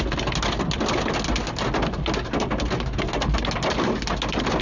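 Heavy hailstorm with rain: a dense, continuous clatter of hailstones striking hard surfaces.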